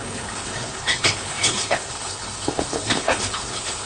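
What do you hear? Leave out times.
Hot oil sizzling in a frying pan as Tunisian yoyo doughnut rings fry, with scattered sharp pops and crackles.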